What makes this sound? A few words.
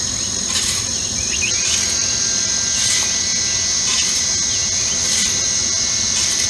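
insects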